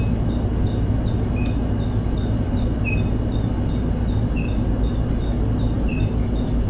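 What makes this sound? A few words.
chirping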